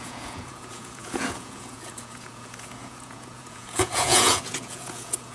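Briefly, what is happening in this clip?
Leather lace being pulled through the lacing holes of a catcher's mitt during relacing: scattered rubbing and zipping scrapes of lace on leather.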